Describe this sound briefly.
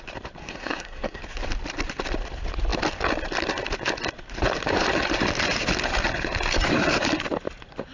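Handling noise from an action camera being stuffed into a fabric rig bag: cloth rustling and scraping right against the microphone.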